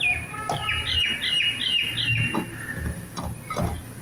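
A bird calling a quick series of about five chirps, each falling in pitch, in the first half. A few light taps come as fruit pieces are set into a glass baking dish.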